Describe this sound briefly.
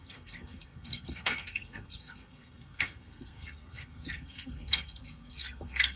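Pencil sketching on paper: faint, irregular scratches and ticks of the lead on the sheet.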